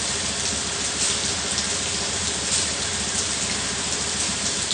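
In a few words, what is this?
scooter engine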